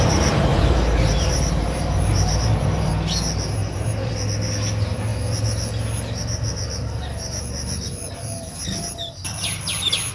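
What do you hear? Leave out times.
Nestling songbirds begging with a few short, thin chirps scattered through, over a steady, high-pitched insect trill.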